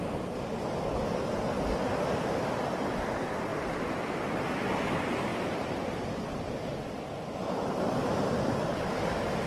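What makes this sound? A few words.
wind noise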